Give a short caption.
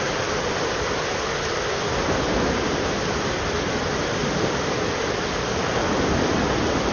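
Thunderstorm ambience.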